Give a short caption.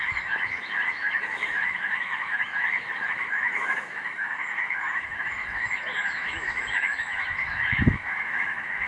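A dense chorus of frogs or toads, many rapid overlapping croaking calls, which the uploader suggests may be Yosemite toads.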